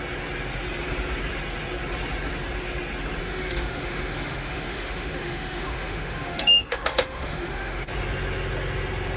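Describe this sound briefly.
Tractor engine running steadily while driving, heard from inside the cab as a constant low rumble, with a few light knocks and rattles and a brief clatter late on.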